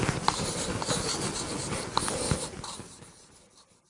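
Chalk scratching on a blackboard as words are written, with a few sharp taps. It fades out about three seconds in.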